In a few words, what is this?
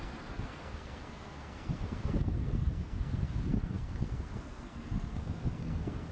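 wind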